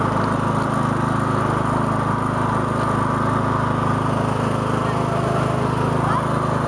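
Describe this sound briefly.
Lawn tractor with hydrostatic transmission, its small engine running steadily as it drives.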